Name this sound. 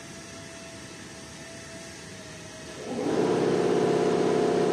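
torque wrench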